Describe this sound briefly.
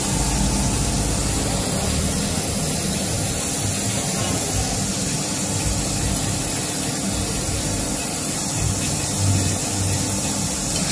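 Crankshaft grinding machine running, its abrasive wheel grinding a journal of a JCB engine crankshaft under a flood of coolant: a steady spraying hiss over a low machine hum.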